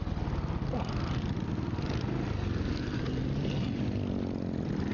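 Motorcycle engine running at low revs right under the microphone, its note rising and falling as the throttle is worked, with other motorcycles running close by.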